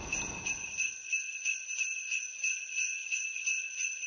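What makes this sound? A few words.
sleigh bells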